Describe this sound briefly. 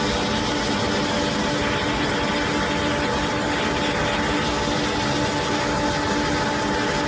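Industrial liquid filling machine for glass cleaner running, a steady machine hum with constant droning tones.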